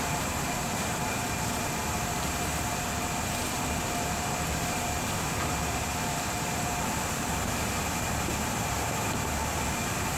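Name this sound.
machinery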